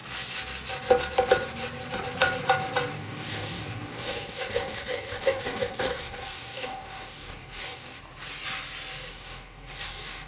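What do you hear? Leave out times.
A wad of paper towel rubbed around the inside of an oily frying pan to wipe it out.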